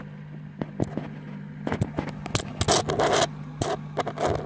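Scraping and clicking handling noises, a few sharp clicks at first, then a run of rough scrapes through the second half, over a steady low hum.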